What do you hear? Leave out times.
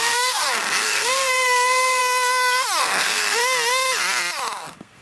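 Gas chainsaw running as it cuts into a log, its engine pitch rising and falling over and over as the throttle is worked.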